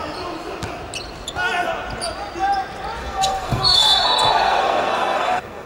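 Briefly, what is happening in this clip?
Basketball game sound in an arena: the ball bouncing, short sneaker squeaks on the hardwood and shouts.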